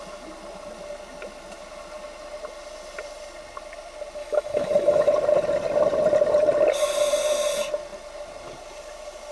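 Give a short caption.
A scuba diver breathing through a regulator underwater.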